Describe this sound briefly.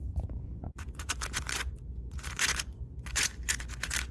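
MoYu WeiLong WR M 3x3 speed cube being turned by hand.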